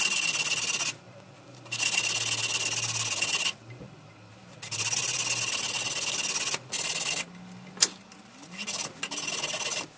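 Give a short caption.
A strip of abrasive cloth is drawn rapidly back and forth around the steel T-handle and screw of a small Stanley 742 clamp-on vice, shoe-shine style, polishing them.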